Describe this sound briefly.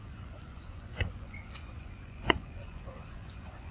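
A few sharp snaps and clicks of twigs and branches as a young monkey climbs through them.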